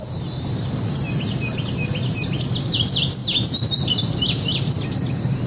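Steady high-pitched drone of an insect chorus, with a bird calling in a quick run of short chirps that rise and fall, busiest around the middle.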